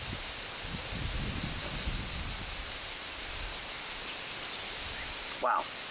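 Insects chirping outdoors: a faint, steady, high-pitched pulsing trill that runs on evenly, with a low rumble between about one and three seconds in. A man says "wow" near the end.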